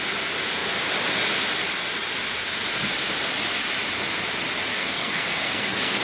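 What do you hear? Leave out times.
Loud, steady rush of whirlwind wind and heavy driving rain during a puting beliung (small tornado).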